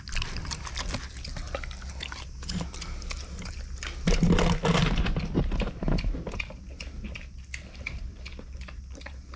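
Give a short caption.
Micro pig chewing corn kernels out of a metal bowl: a steady run of quick wet clicks and crunches.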